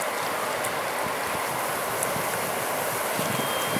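Steady rush of moving river water flowing over rocks.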